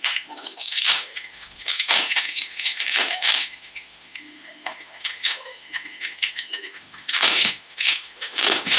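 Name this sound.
plastic wrap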